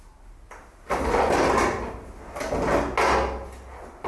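Two scraping, sliding sounds, a longer one about a second in and a shorter, sharper one about two seconds later.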